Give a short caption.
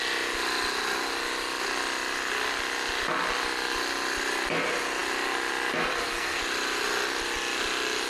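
Small electric pet hair clippers buzzing steadily as they trim a little dog's coat.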